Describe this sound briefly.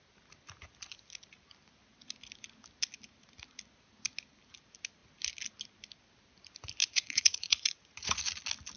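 Handling noise of polished gemstones and a bead bracelet.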